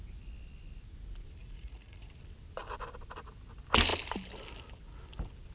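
Bowfishing bow and reel handled on a fiberglass boat deck while the arrow line is brought in: light rattles and scrapes, then one sharp, loud knock a little past two-thirds of the way through, over a steady low rumble.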